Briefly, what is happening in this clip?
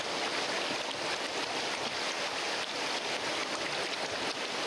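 Rushing water of a rocky mountain stream and waterfall.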